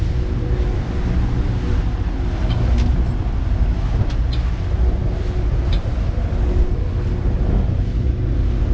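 Twin V4 two-stroke outboard motors running steadily with the boat under way at speed, with wind rushing past the microphone.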